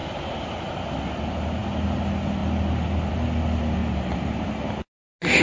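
Steady rushing of water pouring over a low dam, with a vehicle engine's low, steady hum joining in about a second in. Both cut off suddenly near the end.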